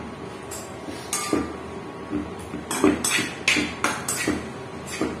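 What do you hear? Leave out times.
Metal spoon clinking and scraping against a frying pan as chicken is stirred, in repeated irregular knocks, with a faint steady hum underneath.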